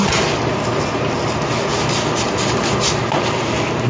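A feral cat's low, falling yowl cuts off just after the start. Then comes quiet rustling and scraping from handling in a small plastic box, with a single sharp click a little past three seconds in.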